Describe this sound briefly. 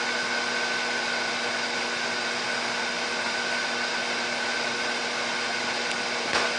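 Steady hiss of a gas burner running on HHO gas and hexane, its small blue flames burning on several brass burner heads, with a steady hum and a thin high tone underneath.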